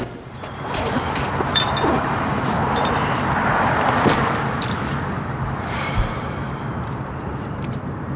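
Night street ambience with a car passing, its sound swelling and fading, over a few sharp clicks and rattles like keys and a door handle, and a low thump about two-thirds of the way through. A steady hum cuts off under half a second in.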